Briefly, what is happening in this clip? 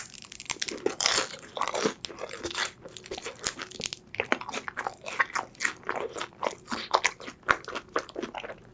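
Close-miked crunching and chewing of a fried sweet potato cheese stick, its crisp wrapper crackling in quick clusters with each bite and chew.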